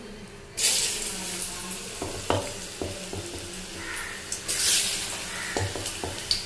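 Battered capsicum pakora pieces dropped into well-heated oil in a steel kadai, the oil sizzling. The sizzle starts suddenly about half a second in, eases, and surges again about four and a half seconds in as more pieces go in, with a few light knocks between.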